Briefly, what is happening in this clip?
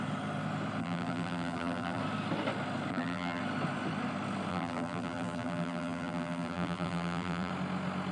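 1992 JCB 1400B backhoe's diesel engine running steadily, with the front of the machine jacked up on its loader bucket.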